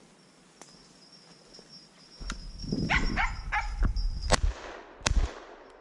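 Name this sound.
gunshot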